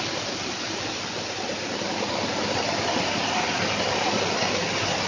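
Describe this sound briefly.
Stainless steel coffee huller running, stripping the dry husks from coffee: a steady, dense rushing rattle of beans passing through the machine.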